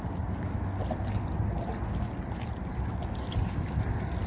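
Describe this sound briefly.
Steady low rumble of wind buffeting the microphone, with sea water lapping.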